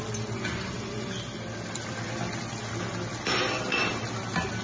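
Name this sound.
frying food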